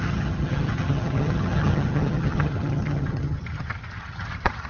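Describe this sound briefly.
Wind buffeting an action camera's microphone over the rumble and rattle of a mountain bike, a Canyon Strive, rolling over rough trail.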